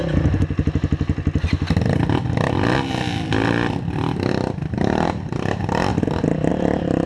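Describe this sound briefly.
Honda CRF230 trail bike's single-cylinder four-stroke engine pulling at low revs through a slow, technical climb, the revs rising and falling with the throttle.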